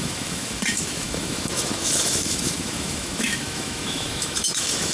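Burning embers being set down on the cast-iron lid of a Dutch oven over a campfire: a few sharp clinks and knocks, spread apart, over a faint steady crackle.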